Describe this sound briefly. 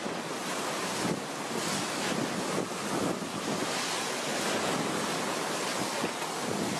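Typhoon-force wind blowing in strong gusts, with driving rain, buffeting the microphone. It is a dense, loud rush that keeps swelling and easing.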